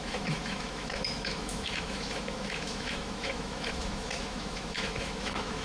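Metal hand pepper mill grinding whole black peppercorns: a faint, irregular run of small crackling clicks.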